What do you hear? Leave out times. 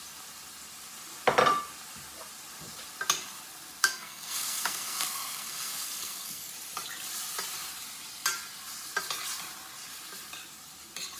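Marinated chicken, garlic, peppers and onions sizzling in a frying pan as they are stirred, a utensil knocking and scraping against the pan at irregular moments.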